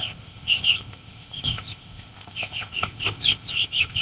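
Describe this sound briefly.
Young chickens clucking and cheeping, with rapid pecking and dabbling as they and a Muscovy duck eat from a feed bowl. Two louder, brief flurries stand out.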